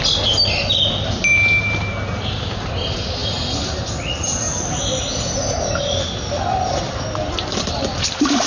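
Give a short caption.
Birds chirping and calling with high, thin notes.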